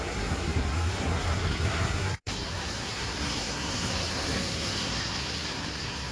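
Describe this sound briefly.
Steady noise of traffic on a rain-wet road, with tyres hissing and rain falling.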